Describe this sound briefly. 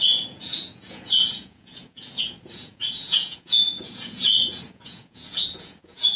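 Marker pen squeaking on a whiteboard during handwriting: an irregular run of short, high squeaks, one stroke after another with brief gaps between.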